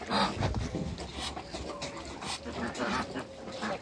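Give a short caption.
Farmyard poultry sounds: chickens clucking among Muscovy ducks, made up of scattered short calls and scuffles.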